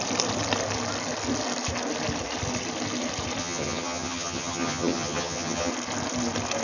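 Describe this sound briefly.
A little water being added to a pan of fish curry, which simmers with a steady, even wet sizzle.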